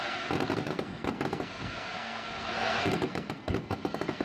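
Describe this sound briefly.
Aerial fireworks shells bursting.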